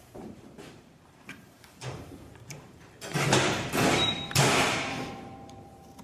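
Light knocks and taps, then two loud scraping, rustling bursts about three and four seconds in, the second fading out over a second or so. These are work sounds from handling the canvas and its stretcher frame.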